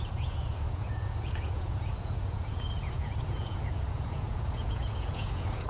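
Wind rumbling on the microphone, with small birds chirping now and then.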